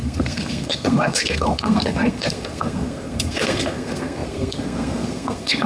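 A man whispering close to the microphone in short breathy phrases, with a few soft clicks in between.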